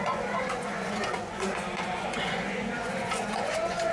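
Light scattered clicks and taps of an opened tin can and a plastic container being handled as canned stewed meat is shaken out of the can, over a faint steady hum.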